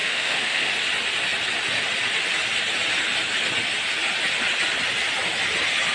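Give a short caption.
Steady rush of falling water from a waterfall, an even hiss with no breaks.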